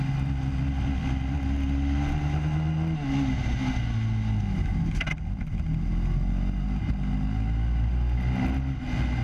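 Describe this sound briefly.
Racing kart engine heard from the onboard camera, revving up along the straights and dropping in pitch as it slows for corners.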